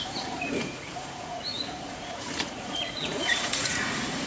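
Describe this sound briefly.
Wild birds calling: scattered short, high chirps over a lower, repeated series of short arched notes.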